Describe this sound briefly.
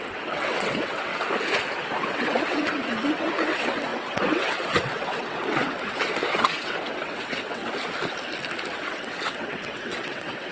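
Shallow stream rushing steadily over stones.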